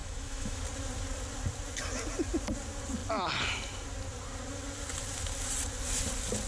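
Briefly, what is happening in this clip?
Honey bees buzzing in a steady drone around a wild hive inside a hollow tree trunk, while the hive is worked by hand.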